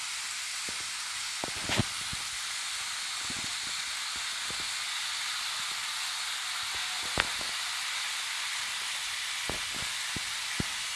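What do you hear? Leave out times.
KATO EH500 model train running along the layout track.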